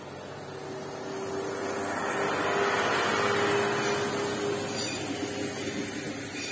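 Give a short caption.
Passenger train passing over a level crossing.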